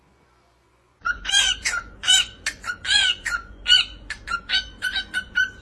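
A pet parrot calling in a rapid run of short, repeated, chirping squawks, several a second, starting about a second in after a quiet moment.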